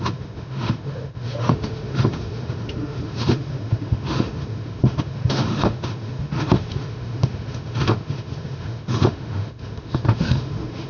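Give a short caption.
Kitchen knife slicing tomatoes on a wooden cutting board.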